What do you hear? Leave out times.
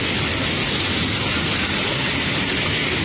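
Steady hiss of rain on a waterlogged road, mixed with car tyres swishing through standing water.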